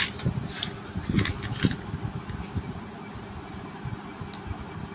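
Paper rustling and soft handling noises as notebook pages are turned, a handful of short rustles in the first two seconds, then quieter with one more brief rustle about four and a half seconds in.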